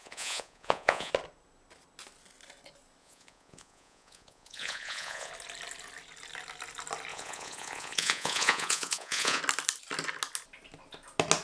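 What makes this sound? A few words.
kitchen tap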